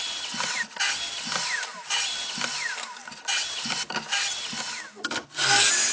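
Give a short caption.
Festool TS55 plunge tracksaw cutting small pieces of wooden trim in a chop-saw jig: several short bursts of the motor and blade cutting, each stopping suddenly. After a last longer cut.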